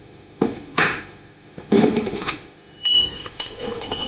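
A few light knocks, then a metal teaspoon strikes a drinking glass about three seconds in, with a clear ringing clink and lighter clinks after it as the spoon goes in to stir the vinegar and baking-soda mixture.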